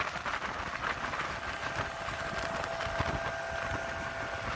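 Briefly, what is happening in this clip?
Motorboat running fast across choppy water: a steady rush of wind and hull spray, dense with small splashes.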